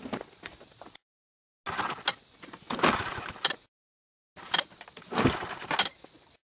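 Briggs & Stratton lawn mower engine being pull-started on a cold start after sitting for months: three pulls of the recoil starter rope, each a rough rattling whir of about two seconds, broken by abrupt dead-silent gaps. The engine does not settle into a steady run.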